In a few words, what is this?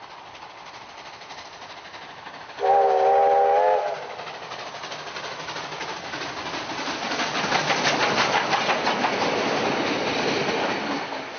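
steam train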